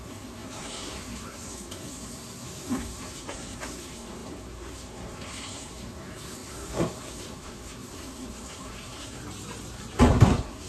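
Kitchen faucet running into a stainless steel sink during hand dishwashing, with a few light knocks of dishware and one louder clunk about nine and a half seconds in.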